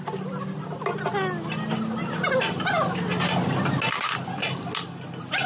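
Hand tools clinking on steel truck axle parts: a scatter of sharp metallic taps, with a quick cluster of them about three and a half seconds in.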